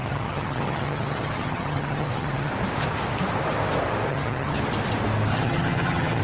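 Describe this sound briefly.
Steady background noise with scattered light clicks and rustles.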